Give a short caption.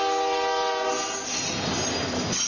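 Union Pacific SD70M diesel locomotive's Nathan K3HA air horn sounding for a grade crossing.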